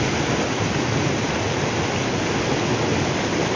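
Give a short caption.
Water rushing and splashing steadily as a stream pours over a small weir.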